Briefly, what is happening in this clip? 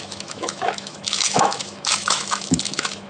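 Trading cards being handled and shuffled through: scattered light clicks and rustles.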